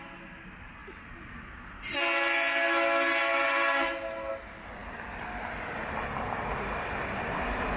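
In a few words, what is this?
light rail train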